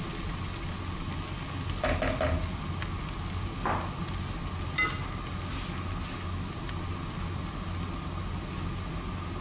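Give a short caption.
Diced onion sizzling steadily in olive oil in a frying pan as it softens.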